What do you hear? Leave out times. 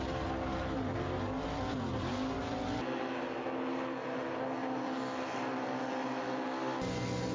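900-horsepower V8 swamp buggy engines racing at high revs.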